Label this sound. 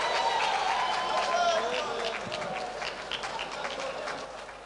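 applause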